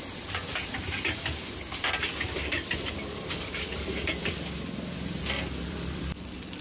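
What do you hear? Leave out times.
Chowmein noodles and vegetables sizzling in a large wok over a steady low rumble.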